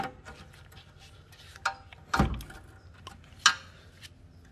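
Flathead screwdriver clicking and knocking against the metal radiator support as it is pried and wiggled down to seat it: a handful of sharp metallic clicks, with a heavier knock and thud about halfway through.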